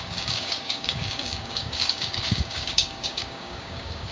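Plastic toy wrapper crinkling and rustling in a child's hands, with a few low handling bumps. The crinkling fades out a little over two and a half seconds in.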